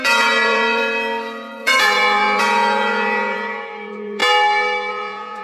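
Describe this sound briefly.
Five-bell church peal in A-flat (Giorgio Pruneri bells of 1907) heard close up from inside the bell chamber.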